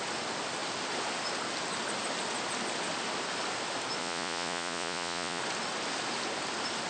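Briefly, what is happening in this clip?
Mountain river rushing steadily over rocks, a continuous even wash of running water.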